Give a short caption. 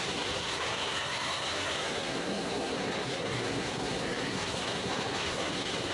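Steam locomotive working with rapid, even exhaust chuffs over a steady hiss of steam.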